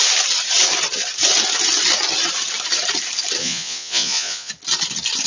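Kitchen aluminium foil crinkling and crackling as it is crumpled and pressed by hand around the rim of a pot to cover it, continuous at first and thinning to scattered crackles near the end.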